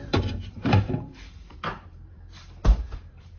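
A few sharp knocks and clunks of frozen food and the freezer being handled, about five over four seconds; the last a half, about two and a half seconds in, is a heavier thud.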